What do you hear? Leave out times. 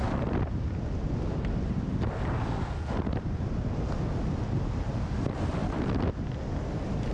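Wind rushing over the microphone of a skier going fast down a groomed run. Over it.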